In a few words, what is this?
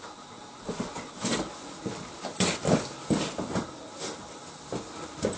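small parts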